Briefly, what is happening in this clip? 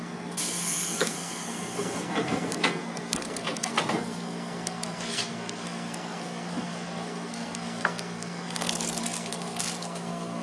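Electric commuter train heard from inside its driver's cab as it pulls away from a station: a steady electrical hum at one pitch.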